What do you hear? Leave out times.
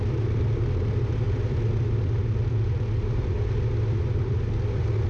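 Air Tractor 402B's Pratt & Whitney PT6A turboprop and propeller running at high power during a heavy-weight take-off roll, heard from inside the cockpit as a loud, steady drone.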